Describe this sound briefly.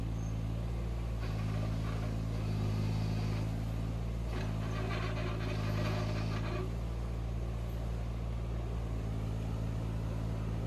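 Takeuchi TB016 mini excavator's diesel engine running steadily, with the hydraulics working as the machine swings and moves its arm.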